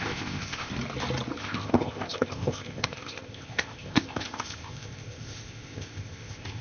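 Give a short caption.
Toilet flush.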